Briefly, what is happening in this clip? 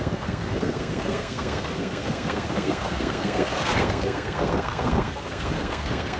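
Công nông's single-cylinder diesel engine running with a fast, even putter as the cart drives along the road.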